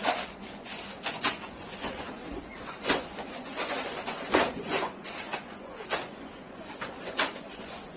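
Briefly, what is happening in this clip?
Flat-pack cardboard box being opened by hand: irregular rustles, crackles and scrapes of the cardboard flaps, with sharp knocks scattered throughout.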